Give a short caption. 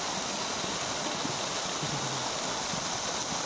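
Several pond fountain jets splashing steadily back into the water, a constant rushing hiss.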